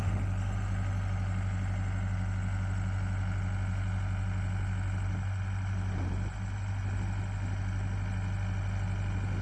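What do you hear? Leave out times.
A Case 1840 skid steer loader's four-cylinder Cummins diesel engine running steadily with a deep, even hum while the loader works its bucket and manoeuvres on over-tire steel tracks.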